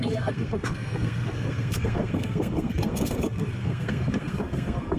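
A steady low motor rumble, with scattered sharp cracks as the shell of a cooked lobster is broken apart by hand.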